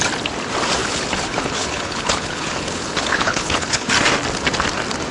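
River water running over a stony bank, with wind buffeting the microphone. Scattered short clicks and knocks sound through it, bunched around three and a half to four and a half seconds in.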